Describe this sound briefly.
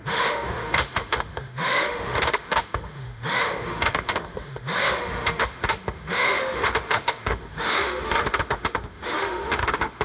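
Pagani Huayra BC's twin-turbo AMG V12 revved while standing still.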